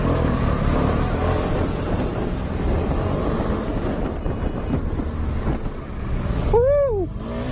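Single-cylinder engine of a KTM 390 Adventure running under load on a rough off-road climb, with steady low rumble and wind noise. About six and a half seconds in, a brief loud tone rises and falls, followed by a lower one.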